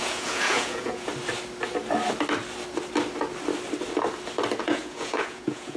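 Irregular light clicks and taps of a metal hand tool working on the plastic rear handle of a Husqvarna 572XP chainsaw, about a dozen in all, over a faint steady hum.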